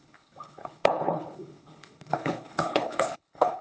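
A metal spoon clinking and scraping against a stainless steel bowl while chopped beetroot and onion are stirred. There is a sharp knock about a second in, then irregular clinks.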